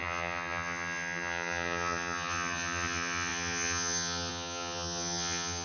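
Twin-engine jet airliner passing low overhead on approach with gear down: a loud jet-engine roar with a high whine, starting suddenly. The whine falls in pitch as the plane goes over, and the sound fades near the end.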